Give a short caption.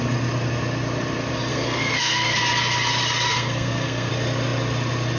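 Band saw running with a steady motor hum.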